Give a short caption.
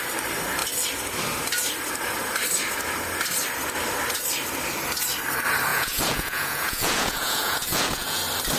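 CNC laser cutting machine cutting a row of small holes in sheet metal: a steady hissing noise with frequent sharp crackling clicks.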